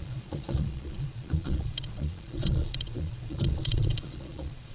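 Small waves slapping against a fishing boat's hull over a steady low rumble, with several sharp ticks between about two and four seconds in.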